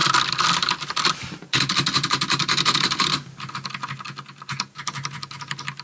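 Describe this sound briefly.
Typing on a Das Keyboard 4Q mechanical keyboard with Cherry MX Brown switches.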